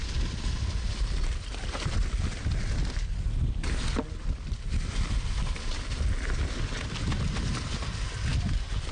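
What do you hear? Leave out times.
A mountain bike descending a dirt trail covered in dry leaves: tyres crunching through leaves and loam, with small clicks and rattles from the bike, under heavy wind buffeting on a chest-mounted camera microphone.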